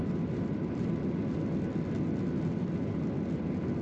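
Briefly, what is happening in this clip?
Steady cabin noise of a Boeing 737-800 in its climb after takeoff, heard from a window seat by the wing: its CFM56-7B engines at climb power together with the rush of air. A dense low rumble with a few faint high whining tones held steady above it.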